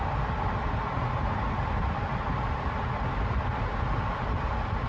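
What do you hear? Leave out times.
Steady road and tyre rumble with engine noise, heard from inside the cabin of a car driving through a road tunnel.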